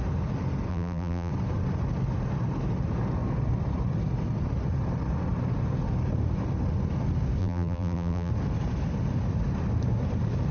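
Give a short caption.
Car driving on worn, patched asphalt, heard from inside the cabin: a steady low rumble of tyres and running gear.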